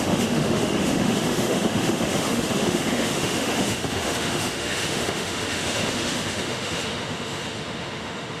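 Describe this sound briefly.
Container freight train's flat wagons rolling past, wheels clattering over the rail joints, with a thin steady high squeal.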